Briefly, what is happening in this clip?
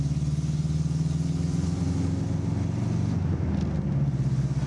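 Car engine drone and road noise heard from inside the cabin while driving at steady speed.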